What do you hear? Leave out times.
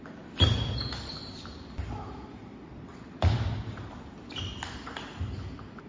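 Table tennis rallies: the plastic ball clicking off rackets and the table in quick runs, with shoe squeaks on the sports floor.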